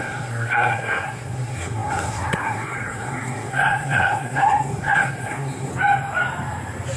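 Repeated short animal calls, coming in quick groups of two to four notes, over a steady low hum, with a single sharp click about two and a half seconds in.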